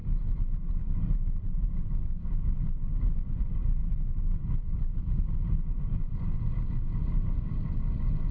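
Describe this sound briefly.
Yamaha YFZ sport quad's engine running steadily at cruising speed, heard from the handlebars, with road noise from the tyres on gravel.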